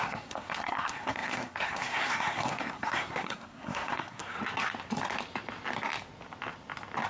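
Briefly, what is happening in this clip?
Plastic spoon stirring rehydrated freeze-dried chicken curry inside its foil-lined pouch, with the pouch crinkling as it is held.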